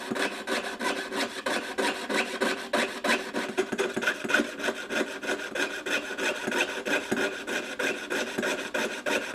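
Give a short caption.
Rapid hand strokes on a small mild-steel ring held against a wooden bench pin.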